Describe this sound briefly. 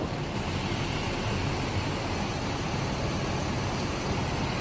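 Street traffic: the steady hum of idling tour-bus engines.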